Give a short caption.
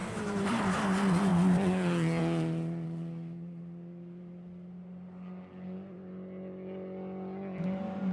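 Renault Clio RS N3 rally car's four-cylinder engine revving hard, its pitch climbing and dropping repeatedly through gear changes and lifts, with tyre noise.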